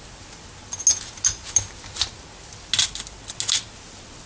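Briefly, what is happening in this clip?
Small metal and plastic parts of a model engine kit being handled close up: irregular sharp clicks and taps.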